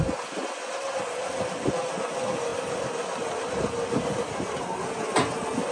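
Winch cable dragging a heavy truck flatbed on its axle and tires up onto a wooden trailer deck: a steady whine runs under scraping and clattering knocks, after a heavy thump at the start. The whine stops near the end.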